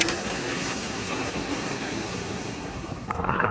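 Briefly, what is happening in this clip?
Steady rush of river rapids with wind on the microphone.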